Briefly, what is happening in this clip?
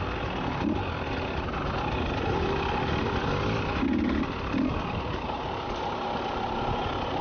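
KTM 300XC two-stroke dirt bike engine being ridden on and off the throttle.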